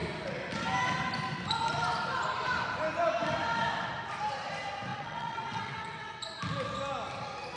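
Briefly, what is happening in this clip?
Basketball game in a gym: a ball bouncing on the hardwood floor amid players' and spectators' voices.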